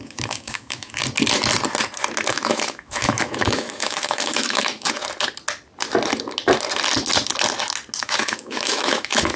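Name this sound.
plastic wrap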